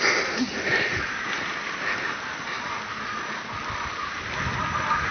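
Mountain bikes rolling along a dirt road: a steady, quiet noise of tyres on dirt, growing a little louder near the end.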